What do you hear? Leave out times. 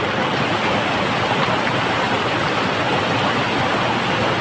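Steady rushing of a rocky stream pouring over a small cascade and rapids.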